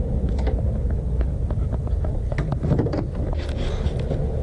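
Steady low rumble of wind or handling on the microphone, with scattered light clicks and knocks.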